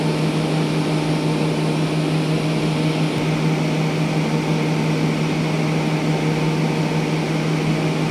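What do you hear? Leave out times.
Steady mechanical drone: a constant low hum with overtones above it over an even hiss, unchanging throughout.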